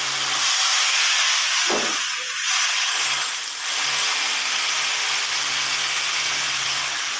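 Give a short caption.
Electric rotary hammer drill boring into a reinforced-concrete column, running steadily under load, drilling a hole for a rebar dowel.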